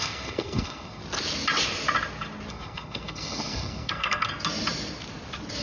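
Metal hand tools clinking and clicking as a socket and bit are handled at the brake disc hub. There are scattered single clinks and a short, quick run of clicks about four seconds in.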